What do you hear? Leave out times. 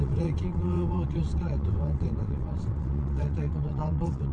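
A car's engine running steadily under way, heard from inside the cabin, with tyre and road noise from the wet track.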